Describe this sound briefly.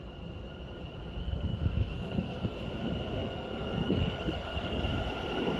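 London Overground Class 710 electric multiple unit running past the platform.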